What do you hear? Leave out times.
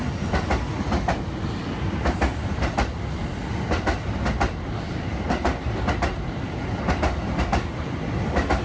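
JR 285 series Sunrise Express sleeper train running past, a steady rumble with a few faint tones.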